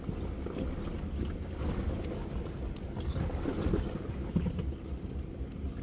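Jeep Wrangler engine running at crawling speed over loose rock, a steady low rumble with wind buffeting the microphone and a few faint knocks through the middle.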